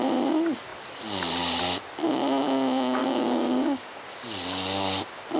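Staffordshire Bull Terrier snoring in his sleep, a steady rhythm of breaths: a louder snore alternating with a quieter, lower-pitched one, each cycle lasting about two and a half seconds.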